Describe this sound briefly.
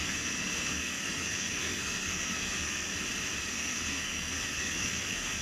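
Steady rush of wind and tyre noise from a car driving at speed on a paved road, with a steady high-pitched whine over it and no change in pace.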